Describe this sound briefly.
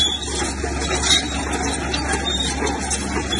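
Bulldozer's diesel engine running steadily under work, an even heavy-machine drone without pauses.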